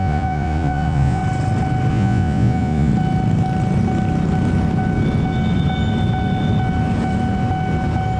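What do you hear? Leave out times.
Railroad level-crossing warning alarm sounding one steady, unbroken tone, over a constant low rumble from waiting traffic and rail traffic.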